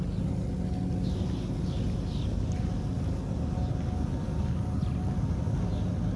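Steady low machinery hum of a moored ship, with a few faint high chirps about a second in.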